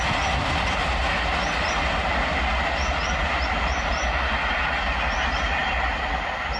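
Passenger express train running past on the track: a steady rush and rumble of coaches and wheels on the rails, slowly fading.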